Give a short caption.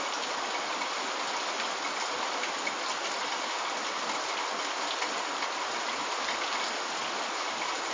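Heavy rain falling steadily: an even hiss with fine, scattered patter of drops, unchanging throughout.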